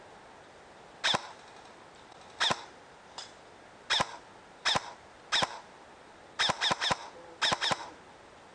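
Airsoft gun firing about ten single shots, sharp cracks over a steady hiss: spaced shots roughly a second apart at first, then a quick run of three and another pair near the end.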